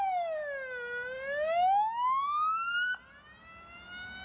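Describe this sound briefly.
Fire engine siren wailing in slow rising and falling sweeps, broken off several times.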